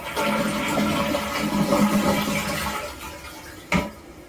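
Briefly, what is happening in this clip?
Toilet being flushed.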